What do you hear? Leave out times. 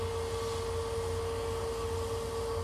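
Laser cutter running while engraving wood: a steady mechanical drone with a constant mid-pitched whine over a low hum.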